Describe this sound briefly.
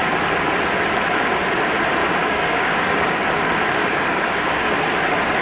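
River water spilling over a low weir and rushing through a shallow riffle: a steady, even rush that does not change.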